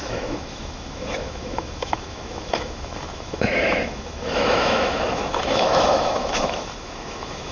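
A trail camera being handled on its post, faint: a few small clicks and one sharp click about two and a half seconds in, then soft rustling noise for a few seconds.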